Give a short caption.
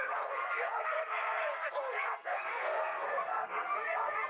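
A team of sled dogs barking and yipping all at once, a dense chorus of short overlapping yelps with no let-up.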